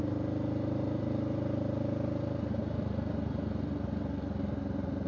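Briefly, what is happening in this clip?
Honda Rebel 500's parallel-twin engine running at low road speed.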